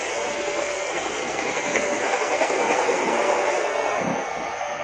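A passenger train's coaches and rear baggage van running past, steel wheels clattering on the rails, the noise easing near the end as the last car goes by. A short steady tone repeats about every second and a half: a level-crossing warning signal still sounding.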